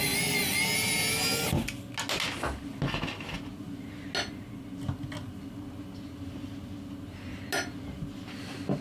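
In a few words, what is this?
electric screwdriver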